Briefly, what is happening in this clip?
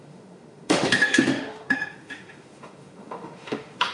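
Kitchen dishes and utensils clinking and knocking in a few separate bursts.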